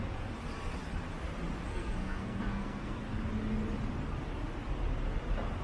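Road traffic: a steady low rumble of vehicles, with one engine's hum rising slightly in pitch through the middle.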